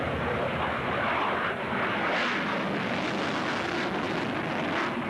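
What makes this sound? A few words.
jet engine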